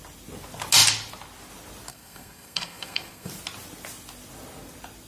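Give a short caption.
Chocolate bars being set down and slid into place on a ceramic plate: a dozen or so irregular light clicks and taps.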